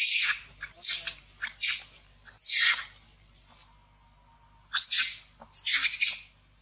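A young long-tailed macaque screaming: about six shrill, high screams, each falling in pitch, in two runs with a pause of about two seconds between them.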